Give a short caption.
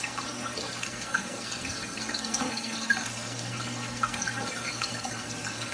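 Reef aquarium water circulating: a steady trickle and bubbling.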